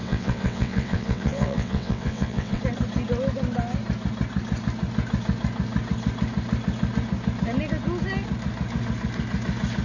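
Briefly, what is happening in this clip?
Engine driving a belt-driven sugarcane crusher, running steadily with an even pulsing beat.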